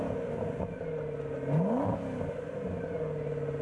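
Ford GT's supercharged 5.4-litre V8 idling through its stock exhaust, blipped once about two seconds in: the note rises quickly and drops back to a steady idle.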